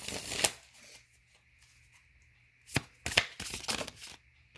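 Tarot cards being shuffled and handled: a short flurry of card noise at the start, a sharp tap about three seconds in, then another quick run of card riffling and slapping.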